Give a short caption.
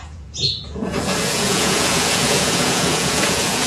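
A few short, high chirpy sounds.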